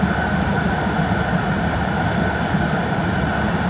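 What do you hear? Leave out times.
Steady running noise of an E5 series Shinkansen heard inside the passenger car at speed in a tunnel: a deep, even rumble with a faint steady high tone over it.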